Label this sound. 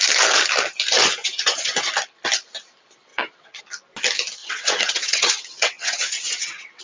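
rustling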